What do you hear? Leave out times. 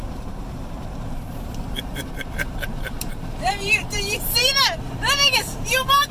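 Steady low road noise of a car driving on a highway, heard from inside the cabin.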